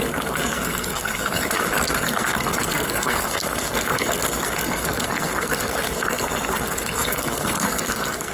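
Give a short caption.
Pot of Korean seaweed soup (miyeokguk) boiling hard on high heat: a steady bubbling with many small pops.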